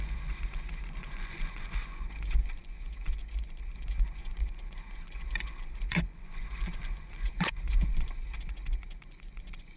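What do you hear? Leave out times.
Downhill mountain bike rolling and rattling over a dirt trail, with wind rumbling on the microphone and the chain and frame clattering.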